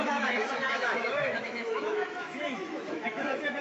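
Several people talking at once: overlapping, indistinct chatter.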